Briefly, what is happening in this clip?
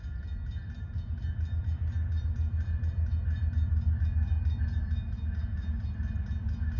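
Diesel locomotive of a slowly approaching freight train.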